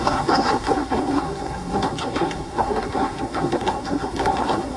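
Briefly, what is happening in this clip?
Heuss short-bar T-bar ski lift running.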